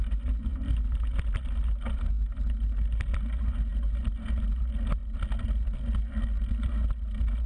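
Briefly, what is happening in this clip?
Mountain bike riding fast down a gravel forest trail: a loud, steady wind rumble on the microphone, with tyre noise and frequent small knocks and rattles from the bike going over stones and roots.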